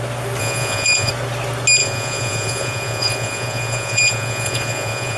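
A 3D printer's touchscreen giving short, high key beeps as its buttons are tapped: four beeps at uneven intervals, over a steady low hum.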